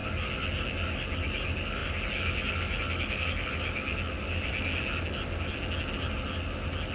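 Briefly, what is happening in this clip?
A dense, steady chorus of many frogs calling together, with a low steady hum underneath.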